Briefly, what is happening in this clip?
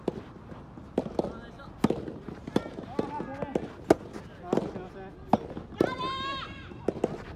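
Soft-tennis play: frequent sharp pops of rackets striking the soft rubber balls and balls bouncing on the court, some from neighbouring courts.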